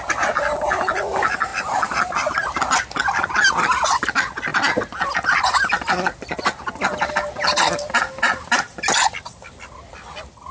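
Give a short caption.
Flock of Muscovy ducks and chickens chattering: overlapping soft calls and clucks mixed with many short sharp clicks.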